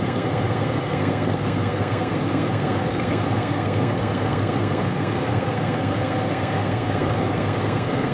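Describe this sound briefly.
Trane XE80 gas furnace's blower running, a steady rush of air with a faint constant hum. The burner is not lit.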